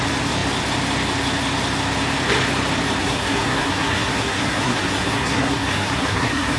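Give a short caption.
Heavy diesel truck idling steadily, a constant hum with one held tone, over city street traffic noise.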